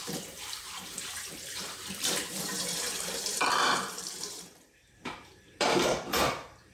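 Kitchen tap running into a sink as dishes are rinsed, water splashing against a bowl, loudest in one splash just before halfway. The water then stops, and a few short splashes follow.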